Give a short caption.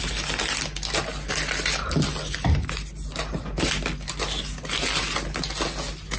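Folded origami paper units rustling and crinkling as hands pick them up, shuffle them and slide them across a wooden table.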